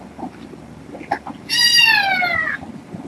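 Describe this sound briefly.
Two kitten meows.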